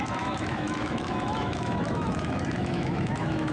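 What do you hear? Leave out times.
Several IMCA Sport Compact race cars' four-cylinder engines running at low speed, revving up and down as the cars roll slowly past, over a background of voices.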